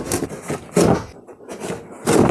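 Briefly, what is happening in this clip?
Kitchen knife cutting through packing tape on a cardboard shipping box, in a few short scraping strokes, with the tape and cardboard rustling as it is pulled open.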